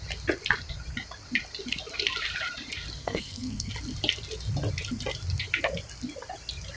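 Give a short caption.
Cabbage, carrot and egg batter frying in hot oil in a wok: irregular crackling and popping of the oil, a few sharp pops louder than the rest.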